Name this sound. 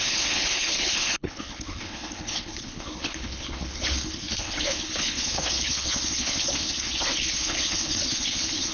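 frying pan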